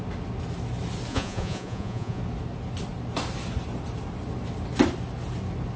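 Cardboard shipping box being handled and opened on a counter: a few sharp knocks and rustles from its flaps and contents, the loudest about five seconds in, over a steady low hum.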